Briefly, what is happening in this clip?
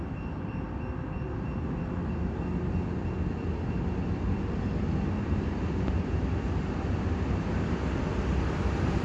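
Kaohsiung light rail tram approaching along the grassed track and pulling into the station, a low rumble that grows steadily louder as it nears.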